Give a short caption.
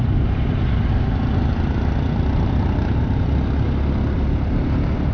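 Steady city road traffic heard from a moving bike: vehicles running along the street, with a constant low rumble.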